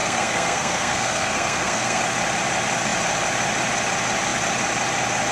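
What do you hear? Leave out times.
Steady engine noise of a running vehicle or machine, cutting in suddenly and holding at an even level.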